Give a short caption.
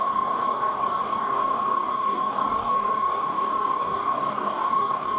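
Lodge & Shipley metal lathe running steadily with its chuck spinning, giving a constant high whine over the machine's running noise.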